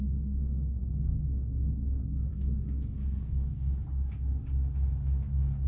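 A steady, loud low-pitched mechanical drone, a rumble with a constant hum.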